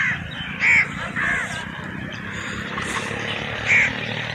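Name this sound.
crow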